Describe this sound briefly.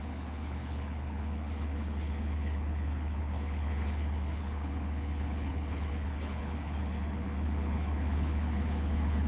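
A pair of Long Island Rail Road DM30AC diesel locomotives, with EMD 710 engines, hauling bilevel coaches through a station without stopping.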